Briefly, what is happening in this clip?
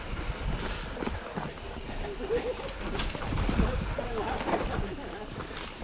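YT Jeffsy mountain bike riding down a dirt woodland trail: tyres on dirt and leaf litter, with the bike knocking and rattling over bumps.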